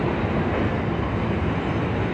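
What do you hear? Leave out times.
New York City subway train running on curved track, a steady rumble of wheels on rail.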